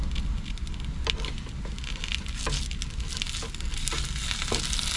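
Sausages sizzling in a frying pan, a steady hiss with scattered crackles and pops.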